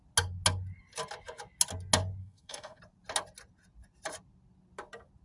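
Irregular clicks and knocks from hands working at a car's front wheel and its plastic wheel cover, a few landing as dull thumps.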